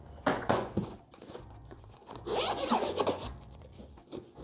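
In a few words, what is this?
zipper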